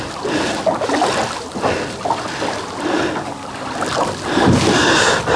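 Water lapping and sloshing against the hull of a small boat at anchor, with wind on the microphone and a louder rush about four and a half seconds in.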